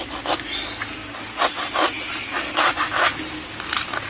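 Knife cutting through the thick spongy rind and pith of a pomelo: about six short, crisp cutting strokes, the loudest about two seconds in.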